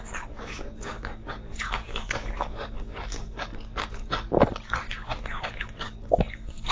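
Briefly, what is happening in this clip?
Close-miked crunching and chewing of frosty pink ice pieces: irregular crackling bites throughout, with heavier bursts of crunching several times.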